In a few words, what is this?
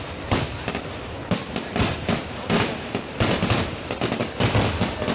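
fireworks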